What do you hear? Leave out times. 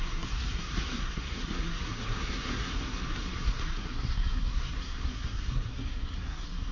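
Rushing river water and small waves splashing against the hull of a loaded canoe running a rapid, with wind buffeting the microphone as a steady low rumble.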